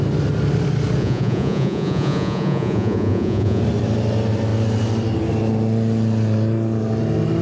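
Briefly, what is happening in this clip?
Motorcycle engines revving as bikes lean through a bend and accelerate out of it, the engine note climbing in pitch through the gears. Several times the sound jumps abruptly from one bike to another.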